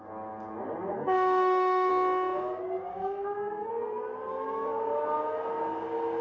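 Accurascale Class 92 model's DCC sound decoder, heard through the model's small speaker: a loud steady tone for about a second, then several tones gliding upward together and settling into a steady electric whine.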